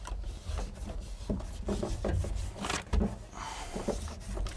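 A foil-faced sound deadener sheet being pressed and formed by hand against a truck cab's bare sheet-metal rear wall: crinkling, rubbing and light taps, with one louder thump a little after three seconds in.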